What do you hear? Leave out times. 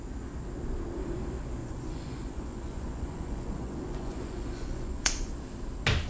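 Steady low background hum and a faint high whine.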